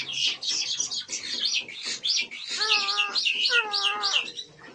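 Captive starlings chirping in a fast run of sharp, high chirps, with two wavering, lower calls about three and four seconds in, dying away near the end.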